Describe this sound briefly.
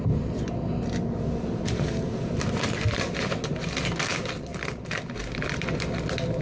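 A foil-lined Lay's Baked chip bag crinkling as it is picked up and handled.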